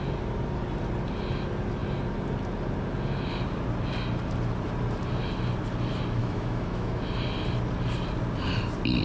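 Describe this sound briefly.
Steady low hum of kitchen machinery.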